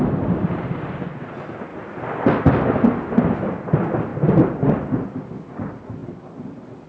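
Thunder: a loud peal that breaks suddenly at the start, a second run of crackling cracks about two seconds in, then a rumble rolling away and fading toward the end.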